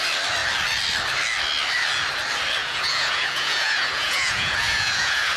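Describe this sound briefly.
Large grey-headed gull colony calling.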